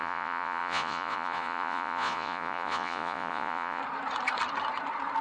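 Steady rushing ride noise from a bicycle-mounted camera rolling along a paved path, with a faint constant whine and a few sharp rattles as the bike goes over bumps.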